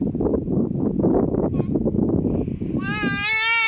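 A rough, unpitched noise for about three seconds, then an infant lets out one long, wavering, high cry in the last second.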